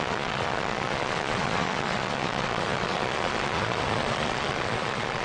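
Steady wash of sea surf, an even rushing noise with no distinct breaks, easing off slightly near the end.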